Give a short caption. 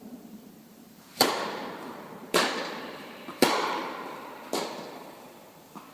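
Tennis ball struck by rackets and bouncing on the court during a rally.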